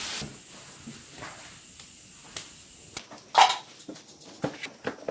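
A wire whisk stirring flour and water in a stainless steel bowl, a steady hiss that stops about half a second in. Then come scattered light scrapes and clicks as a hand works the flour into a stiff dough against the bowl, with one louder sharp sound about three and a half seconds in.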